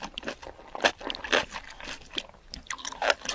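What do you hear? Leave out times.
Close-miked eating sounds of enoki mushrooms in spicy red sauce: a dense, uneven run of wet clicks from chewing, with slurping as the strands are drawn in.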